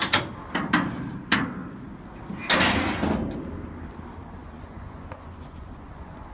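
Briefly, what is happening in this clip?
The hood of a 1960 Studebaker Hawk being lowered and shut. A few sharp clicks and knocks come first.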